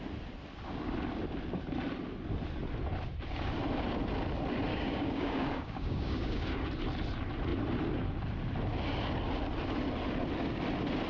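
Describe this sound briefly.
Snowboard sliding and scraping over firm packed snow at speed, a continuous rough rushing noise mixed with wind buffeting the microphone.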